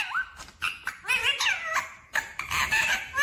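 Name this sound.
parakeet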